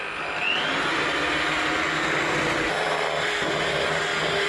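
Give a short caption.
Electric hand mixer running, its twin beaters whipping cream in a stainless steel bowl as the cream thickens.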